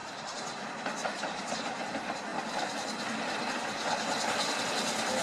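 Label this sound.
steam train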